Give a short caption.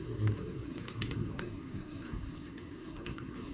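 Cockatiel cracking and husking millet seeds with its beak: a run of small, irregular, crisp clicks.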